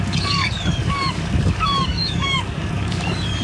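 A flock of gulls calling, many short calls that fall in pitch, several a second and overlapping, as they dive for food around a boat. A boat motor runs with a low, steady hum underneath.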